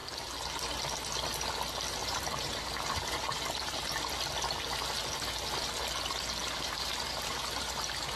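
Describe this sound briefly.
Oil heating in a pan with faint crackling.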